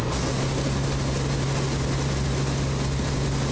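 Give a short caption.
Light airplane's piston engine and propeller running loud, heard from inside the cockpit.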